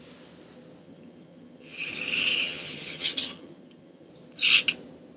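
Fingertips tracing a sandpaper letter J on a wooden card, a soft scratchy rub lasting about a second and a half, then a shorter one about four and a half seconds in.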